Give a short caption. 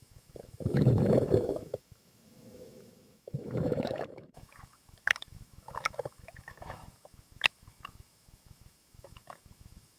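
Water sloshing and gurgling around a spearfisher's camera at and just below the surface, with scattered small clicks and knocks.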